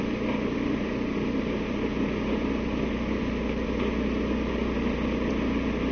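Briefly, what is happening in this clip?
Steady background hiss with a low hum from an old tape recording; no other sound stands out.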